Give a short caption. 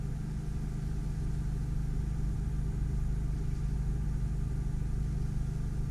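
A steady low rumble with a constant hum.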